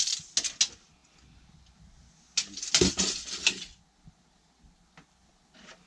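Plywood cupboard panels being handled: wood rubbing and scraping in three short bouts, with a dull knock about three seconds in.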